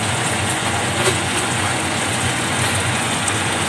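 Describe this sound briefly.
Broccoli, carrots and chicken simmering in sauce in a pan: a steady bubbling sizzle.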